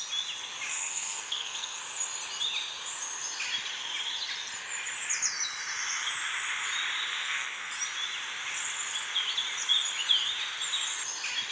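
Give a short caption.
Outdoor nature ambience: many birds chirping over a steady hiss.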